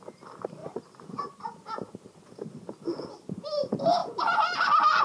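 A bicycle's bulb horn honked several times in quick succession, starting about three and a half seconds in and getting louder.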